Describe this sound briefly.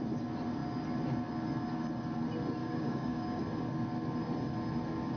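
JR East 115 series EMU under way, its MT54 traction motors and gears giving a steady whine at several pitches over the low rumble of wheels on rail. The pitch holds level, so the train keeps an even speed.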